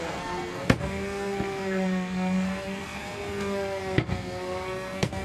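Butcher's cleaver chopping goat meat and bone on a block: six sharp blows at uneven intervals, over a steady engine-like hum from a machine running nearby.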